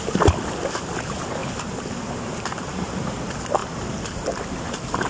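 Steady rush of a small waterfall and the creek flowing below it, with a few scattered light crunches of footsteps on dry leaves and stones.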